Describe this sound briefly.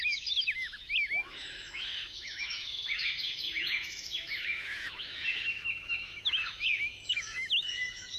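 A chorus of birds chirping and singing throughout, many quick high notes overlapping.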